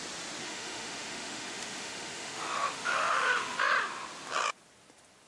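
About four short animal calls in quick succession over a steady hiss of background noise; the sound cuts off suddenly shortly after.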